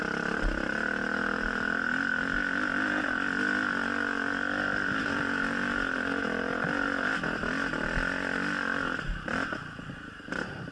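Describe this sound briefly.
Dirt bike engine running on a muddy trail, its pitch rising and falling with the throttle, with a few sharp knocks from the bike over rough ground.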